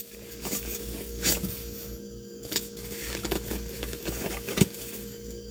Sound effects > Objects / House appliances
EQUIPSprt-Samsung Galaxy Smartphone, CU Boxing Glove, Take Off, Put On, Velcro Rip Nicholas Judy TDC
A boxing glove taking off and putting on. Velcro rip.